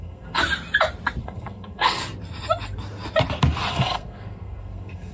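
Short breathy mouth sounds from people eating hot, spicy noodles: a few scattered bursts, with a sharp click just after half a second in.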